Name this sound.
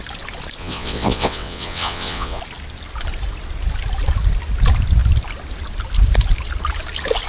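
water lapping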